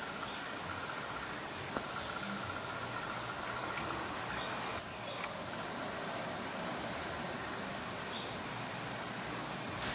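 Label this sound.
insect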